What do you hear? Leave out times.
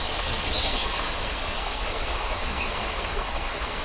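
Small birds chirping and singing in short, scattered calls over a steady background hiss.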